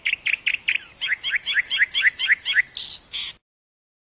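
A small songbird singing: a quick run of repeated chirps, then a string of downward-slurred notes about five a second, ending in two short buzzy notes before it cuts off suddenly.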